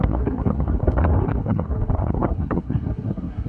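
Wind buffeting the microphone, a loud, steady rumble.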